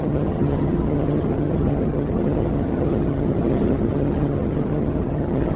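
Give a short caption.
Steady wind rush over the microphone of a camera on a Zero SR/S electric motorcycle riding at speed, mixed with the bike's road noise.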